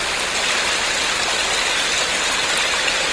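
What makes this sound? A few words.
stream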